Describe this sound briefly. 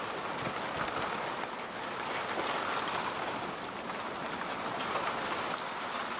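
Heavy downpour.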